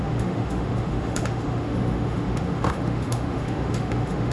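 A few light clicks and taps from handling metal eyeshadow palettes, over a steady low hum.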